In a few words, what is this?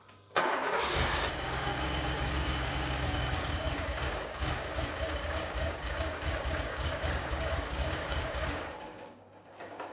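car engine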